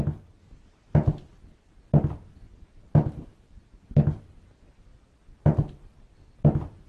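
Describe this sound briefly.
Footsteps of hard-soled shoes on a wooden floor.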